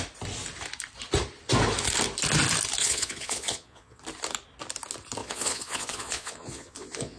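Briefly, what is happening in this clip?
Shiny Topps Chrome card-pack wrappers crinkling in irregular bursts with short pauses as packs are handled, and a pack being torn open by hand.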